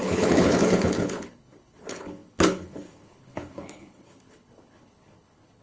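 Sewing machine stitching in one quick run of about a second and a half, then stopping. A couple of shorter, quieter sounds and a sharp click follow a second or so later.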